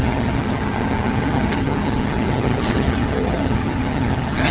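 Steady low machine hum, with a short sharp hiss about four and a half seconds in.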